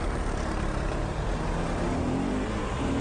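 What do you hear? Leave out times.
KTM RC 390's single-cylinder engine accelerating hard.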